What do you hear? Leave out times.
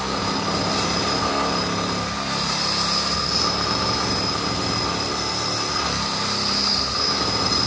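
Large 9-inch angle grinder cutting through the catamaran's fiberglass-and-foam cabin roof, its motor whine falling and rising in pitch as the disc is loaded in the cut.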